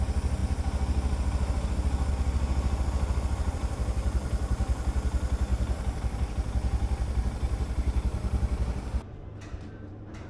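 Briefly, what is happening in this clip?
Royal Enfield Scram 411's single-cylinder engine running steadily with the bike on its stand in gear, turning the rear wheel and chain.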